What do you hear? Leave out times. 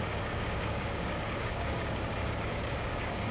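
Heavy diesel machinery running steadily, an excavator and a dump truck working close by, with a constant low engine hum.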